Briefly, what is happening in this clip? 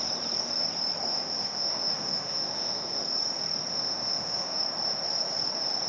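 A steady chorus of autumn crickets, a continuous high-pitched trilling that never breaks, over soft background noise.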